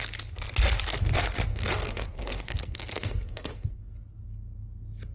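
Foil Pokémon card booster pack being torn open and crinkled for about three and a half seconds, then it falls quiet with a few faint ticks.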